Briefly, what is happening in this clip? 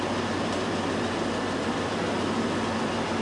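Walk-in freezer condensing unit running: a newly installed Copeland semi-hermetic reciprocating compressor and its condenser fan. A loud, steady rush of air over a low, even motor hum.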